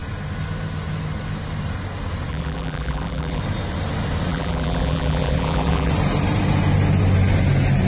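John Deere 8310R tractor's diesel engine working under load as it pulls a reversible plough through the soil, a steady low drone that grows louder as the tractor approaches and passes close, loudest about seven and a half seconds in.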